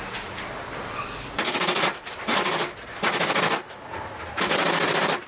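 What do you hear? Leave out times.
A string of about twenty hammer blows, each ringing briefly, as the steel ball peen hammer head is driven down onto its new wooden handle.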